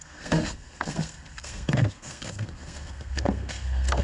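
Plastic clicks and knocks as a headlamp dust cover is handled and pushed back onto a VW Beetle headlamp housing, several separate snaps about a second apart. A low rumble builds from about three seconds in.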